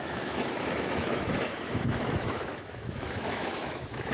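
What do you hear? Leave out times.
Skis hissing and scraping over packed snow on a downhill run, with wind rushing over the microphone; the noise rises and falls with the turns.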